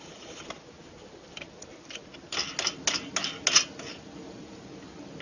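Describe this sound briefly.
Steel parts of a bandsaw mill rail clinking and rattling as they are handled and fitted together: scattered sharp metal clicks and short runs of quick clicks.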